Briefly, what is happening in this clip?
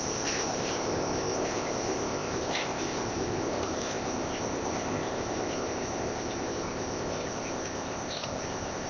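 Insects droning with one steady high-pitched tone.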